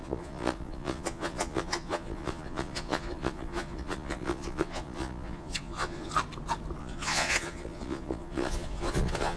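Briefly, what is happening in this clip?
Raw red onion being bitten and chewed: a dense run of crisp, wet crunches.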